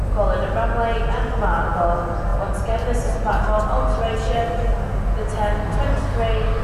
A cold Saturday morning, drinking coffee, waiting for train.